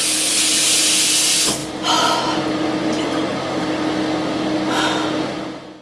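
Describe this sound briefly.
Water running hard from a bathroom tap into a sink.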